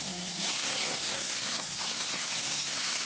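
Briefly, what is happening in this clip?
String trimmer running steadily at cutting speed, its line crackling and chopping through dense tall grass and weeds, over a steady engine hum that wavers slightly.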